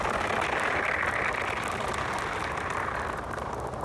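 A shoe sliding down a steep driveway coated in sheet ice from freezing rain: a steady scraping hiss that slowly fades as the shoe slides away.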